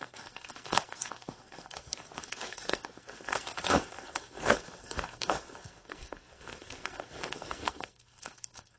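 Padded kraft-paper mailer envelope being torn open by hand: irregular crinkling and tearing of paper, with the sharpest rips about three and a half to four and a half seconds in, thinning out near the end.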